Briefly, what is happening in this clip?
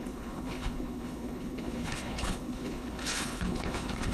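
Pages of a thin picture book being turned by hand.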